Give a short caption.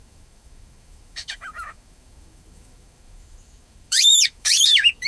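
Cockatiel vocalizing.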